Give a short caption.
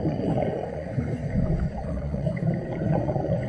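Underwater wet stick-welding arc burning continuously, a rough, crackling buzz mixed with bubbling as gas escapes from the arc.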